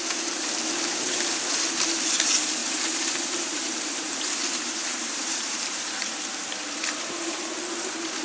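Case IH 9370 Steiger tractor's 360 hp diesel engine running steadily under load, pulling a disk ripper through tillage, heard as an even drone with a steady hiss over it.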